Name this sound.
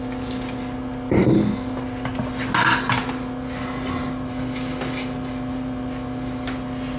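bottle cap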